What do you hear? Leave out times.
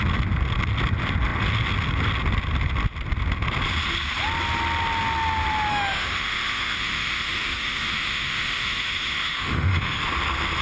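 Freefall wind rushing over a skydiver's helmet camera microphone, a loud steady roar.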